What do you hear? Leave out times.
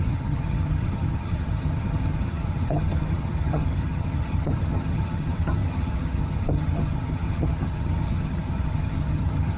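Road noise inside a moving vehicle's cab.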